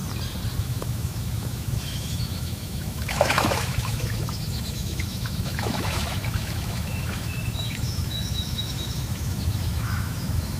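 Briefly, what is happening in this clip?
Carp splashing in shallow floodwater, four brief splashes spread across the stretch, over a low steady outdoor rumble with small birds chirping now and then.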